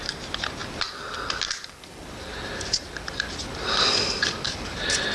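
Scattered small sharp plastic clicks and taps from hands handling a compact SJ4000 action camera, with a brief soft rustle about four seconds in.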